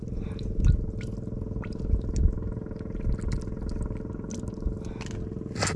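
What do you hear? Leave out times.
Spiced coconut vinegar poured from a glass bottle onto raw fish, with light scattered clicks and trickling, over a steady low mechanical hum.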